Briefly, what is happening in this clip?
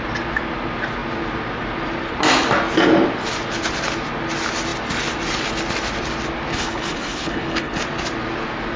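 Tissue rubbing and wiping over the plastic case of a Sony ICF-C212 clock radio, with scattered light clicks and taps of the plastic being handled.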